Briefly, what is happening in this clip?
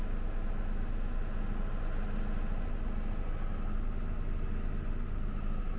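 Farm machinery running, heard from inside the cab.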